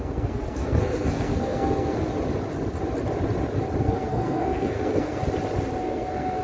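Wind and sea wash rumbling on the microphone, steady throughout, with a faint steady hum running through it.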